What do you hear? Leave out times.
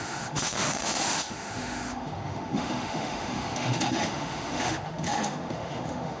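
MIG welder tack-welding small steel parts.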